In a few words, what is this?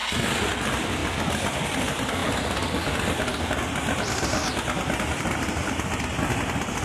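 car engine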